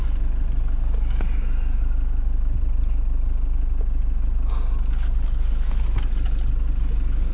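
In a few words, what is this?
car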